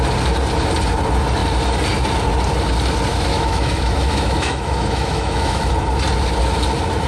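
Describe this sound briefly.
Mobile bitumen drum mixer running: a continuous, loud mechanical din from the rotating drum and its engine-driven machinery, with a steady high hum throughout.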